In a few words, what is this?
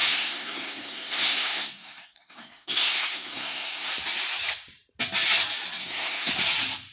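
sand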